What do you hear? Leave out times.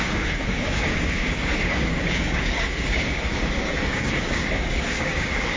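Loaded covered box wagons of a freight train rolling past: a steady rumble of wheels on rail, with irregular clicks and knocks over rail joints and a high wheel squeal held throughout.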